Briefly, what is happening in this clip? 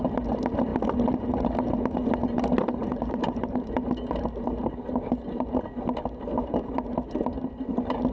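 Bicycle rattling and clattering as it rolls down a bumpy dirt trail, heard through a handlebar-mounted GoPro: a dense, irregular run of knocks and rattles over a steady low rumble.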